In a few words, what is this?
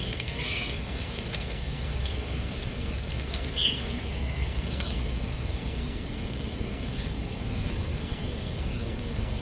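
birds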